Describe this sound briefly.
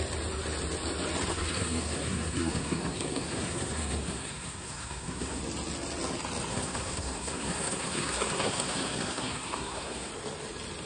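Hornby HO clockwork Thomas toy locomotive running on the track under its wound spring, a steady mechanical running sound that swells and fades as the train circles the layout.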